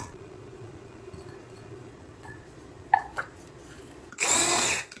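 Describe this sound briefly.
A small press-top electric food chopper whirs in three short pulses, mincing vegetables in its glass jar.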